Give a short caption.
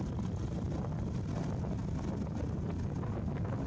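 Steady wind rumble buffeting the microphone of a moving motorbike, with the motorbike's engine running underneath at a constant cruising pace.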